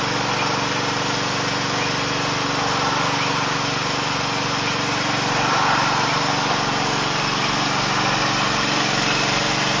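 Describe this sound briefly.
Riding lawn mower's small engine running steadily.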